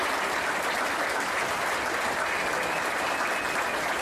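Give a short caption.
A large audience applauding steadily in a standing ovation, a dense, sustained clapping that holds level throughout.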